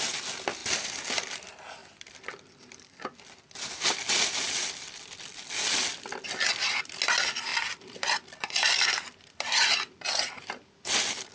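Irregular handling noises of fish bait and its utensils: clinking, scraping and stirring sounds with some rustling, in uneven bursts.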